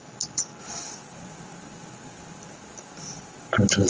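Two quick computer mouse clicks, about a fifth of a second apart, against near silence.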